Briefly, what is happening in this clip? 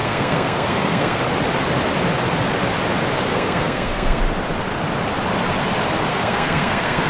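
Stream water rushing over rocks and down a small waterfall cascade: a steady, even rush of water that swells a little at times.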